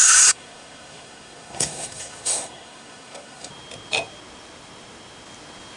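Grinding wheel grinding down the head of a steel deck screw that is spun in a drill chuck, cutting off suddenly about half a second in. After it come a few faint, short clicks.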